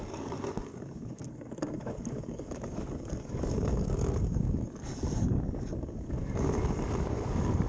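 Wind buffeting the microphone of a camera aboard a sailing ice boat, with clothing rubbing over the microphone and a few light knocks. The rushing noise grows louder about three and a half seconds in.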